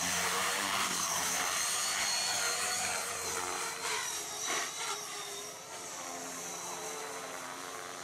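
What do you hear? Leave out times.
Blade 450X electric RC helicopter in aerobatic flight: its brushless motor and rotor blades whine and whoosh, the pitch gliding up and down as it swoops and passes.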